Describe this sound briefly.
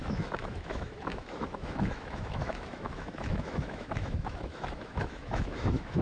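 Footsteps of several runners on a paved path, at a steady running pace.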